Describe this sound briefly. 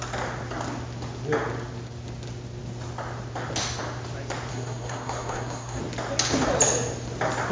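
Table tennis balls clicking off bats and tables during rallies: an irregular string of sharp clicks, some close and some farther off.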